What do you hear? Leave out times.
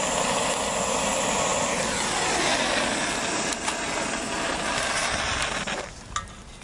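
Handheld gas blowtorch running with a loud, steady hiss, its flame held to the waste-oil burner's tray to light the oil.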